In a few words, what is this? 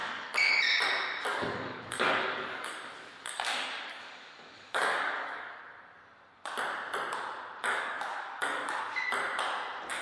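table tennis ball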